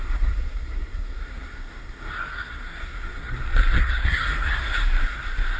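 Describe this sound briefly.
Snowboard edge scraping over chopped-up, tracked snow in a series of turns, with wind buffeting the helmet camera's microphone.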